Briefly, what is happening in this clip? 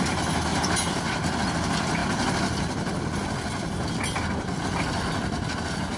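Large farm tractor's diesel engine running steadily under load as it tows a stone-gathering implement over stony ground, with a rattle and clatter of stones in the machine.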